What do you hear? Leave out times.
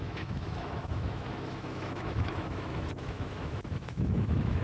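Wind buffeting a camcorder's built-in microphone.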